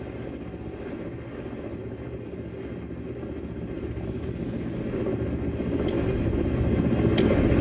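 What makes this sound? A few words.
rumble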